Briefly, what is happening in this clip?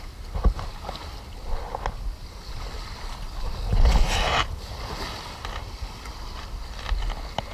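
Water sloshing and lapping at the shoreline, with irregular muffled thumps and knocks throughout.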